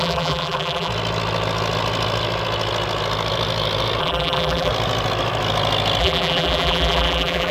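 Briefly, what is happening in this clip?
Diesel engines of tractors hauling a heavily loaded soil trolley: a Belarus 510 pulling.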